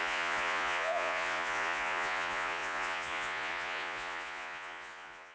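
Audience applauding steadily, thinning out over the last couple of seconds and then cutting off suddenly.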